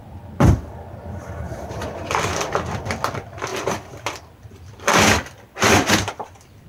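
Plastic packaging and a cardboard box being handled while the contents are lifted out: a sharp knock about half a second in, crinkling rustles through the middle, and two louder rustles near the end.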